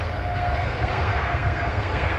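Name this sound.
jet airliner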